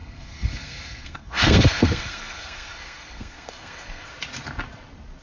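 Trading cards being handled and flipped through by hand, with a louder dull sound about one and a half seconds in and a few light card clicks near the end.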